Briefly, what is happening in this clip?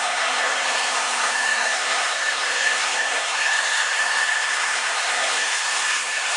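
Handheld hair dryer blowing wet acrylic paint across a canvas: a steady rush of air over a constant motor whine.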